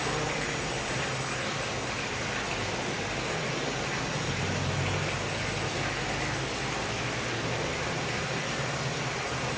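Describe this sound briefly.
Small quadcopter's electric motors and propellers whirring steadily in flight: a continuous airy rush with a thin high whine on top.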